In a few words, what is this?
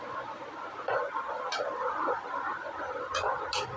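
palette knife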